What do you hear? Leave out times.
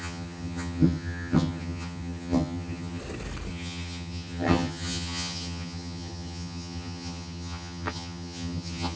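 Egg frying in a pan with a steady, faint sizzle.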